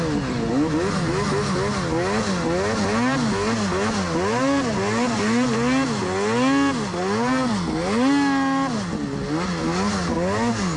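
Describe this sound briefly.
Arctic Cat snowmobile engine being ridden through deep powder, revving up and down over and over.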